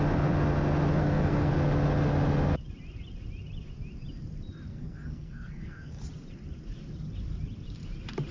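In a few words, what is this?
outboard motor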